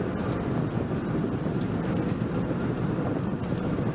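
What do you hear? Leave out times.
Car engine and road noise heard from inside the cabin while driving at speed, the engine note shifting in pitch as the driver changes speed.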